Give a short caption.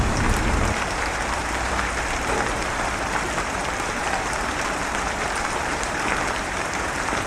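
A steady, even hiss of background noise with faint scattered specks, rain-like in character.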